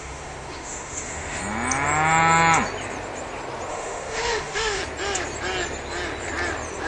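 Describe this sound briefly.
Cows mooing a few times, faint and spaced apart.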